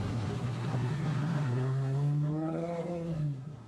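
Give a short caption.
Lamborghini supercar engines running at low speed as the cars crawl past, a steady low drone.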